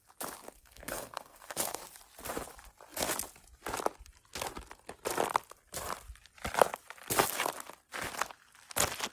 Sound effects > Human sounds and actions
Footsteps Gravel Stones - Walk
I walk on the pebbles in the mountains. There is only one rhythm: walking. * No background noise. * No reverb nor echo. * Clean sound, close range. Recorded with Iphone or Thomann micro t.bone SC 420.
beach, camping, climbing, crunch, feet, foot, footstep, footsteps, gravel, gravels, hike, hiking, lake, mountain, mountaineering, mountains, outdoors, pebbles, sand, step, steps, stone, tent, trail, walk, walking